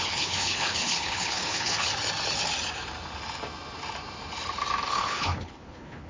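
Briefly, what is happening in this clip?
Mini RC rock crawler's small electric motor and gearbox whirring as it crawls over rocks.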